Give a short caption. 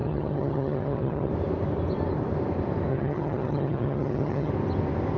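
Steady mechanical hum with several unchanging tones, over a constant outdoor background noise.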